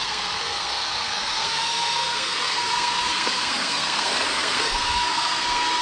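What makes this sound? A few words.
paint sprayer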